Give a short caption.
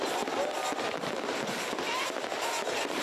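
Fireworks display: many aerial shells bursting and crackling at once in a dense, unbroken barrage.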